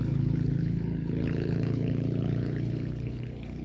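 A motor vehicle's engine running close by, a steady low drone that fades away after about three seconds.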